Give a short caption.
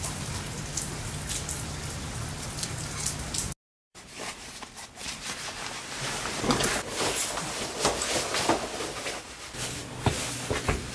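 Steady rain falling on wet pavement, with many small drips and splashes.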